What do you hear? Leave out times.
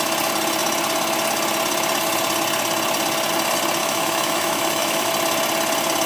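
Film projector running: a steady, rapid mechanical clatter from the film-advance mechanism, over a steady motor hum.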